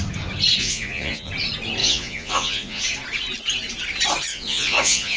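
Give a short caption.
Several budgerigars chattering and warbling together, a continuous high stream of short chirps and squeaks.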